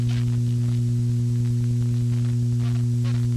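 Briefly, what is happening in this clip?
Steady low electrical hum, with several higher overtones, over faint hiss: no bar sounds come through clearly.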